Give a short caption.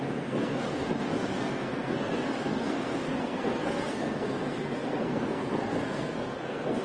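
Freight train of open coal wagons rolling past, wheels rumbling on the rails with repeated knocks over rail joints.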